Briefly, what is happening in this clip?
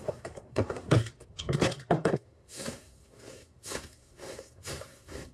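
Hands stretching, pulling and squishing slime, making a dense run of sticky clicks and pops.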